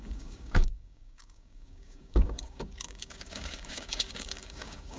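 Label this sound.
thumps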